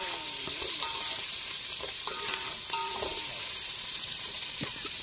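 Oil sizzling steadily in an aluminium pot as a tempering of mustard seeds, dal and green chillies fries, with sliced onions added. A steel ladle stirs in the pot, giving a few short squeaky scrapes.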